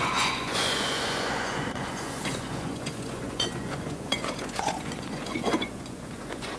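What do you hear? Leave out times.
Scattered light clinks and taps of crockery and cutlery at a breakfast table.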